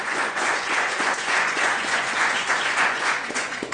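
Audience applauding steadily, fading out right at the end.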